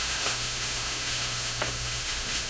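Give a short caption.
Fish frying in hot mustard oil in a pan, sizzling steadily.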